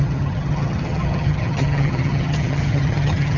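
Steady low mechanical drone of a running engine or machine, with a few faint clicks over it; it stops abruptly near the end.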